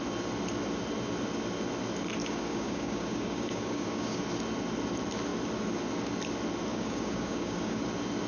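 Close-up eating sounds: a fork clicking a few times against a plastic container and chewing of a chocolate waffle, over a steady background hum.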